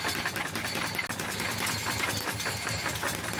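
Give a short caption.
Power hammer pounding a red-hot steel axe head in rapid, steady blows.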